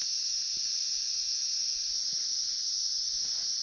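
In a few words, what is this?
insects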